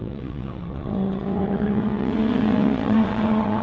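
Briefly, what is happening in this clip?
Sports car engine revving hard while being driven through an autocross cone course, pitch climbing and falling as it accelerates and slows.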